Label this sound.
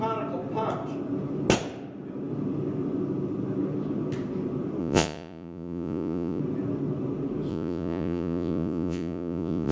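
hammer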